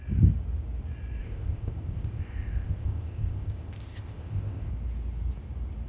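A crow cawing twice, harsh calls about a second apart, over a steady low rumble. A low thump comes right at the start and is the loudest sound.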